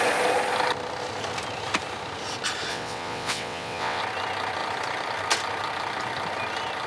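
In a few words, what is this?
truck engine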